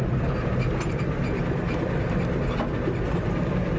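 Ford F-250 diesel engine running steadily with an even, low rumble.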